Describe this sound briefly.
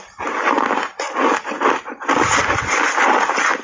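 Shaved ice coated in matcha powder being bitten and chewed right at the microphone: a dense, rapid crunching crackle, broken by a couple of short pauses between mouthfuls.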